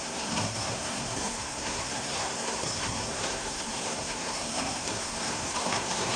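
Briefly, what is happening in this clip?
Steady rain falling on trees and grass: an even hiss with a few sharper drop taps.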